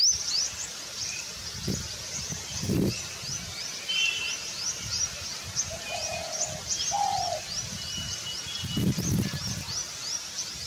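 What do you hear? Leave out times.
Spotted dove cooing in short low phrases.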